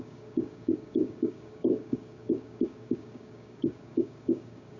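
Pen stylus tapping against an interactive whiteboard while writing: about a dozen short taps at an uneven pace.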